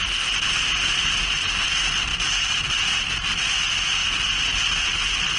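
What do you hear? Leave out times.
An engine running steadily with strong wind-like rushing noise over it.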